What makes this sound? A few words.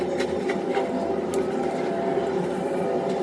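hum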